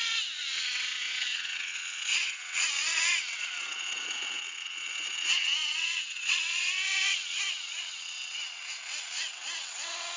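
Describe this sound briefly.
HPI F4.6 two-stroke nitro engine of a radio-controlled Traxxas T-Maxx monster truck revving up and down as the truck drives, its pitch rising and falling.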